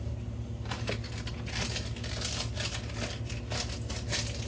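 Crinkling and rustling of wound-dressing supplies being handled, starting about a second in as a dense run of short crackles, loudest near the end, over a steady low hum.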